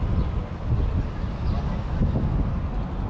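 Road traffic with a car driving past, mixed with low wind rumble on the microphone and faint voices.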